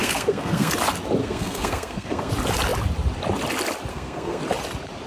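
Feet wading in a shallow creek, splashing the water in irregular steps, with wind rumbling on the microphone.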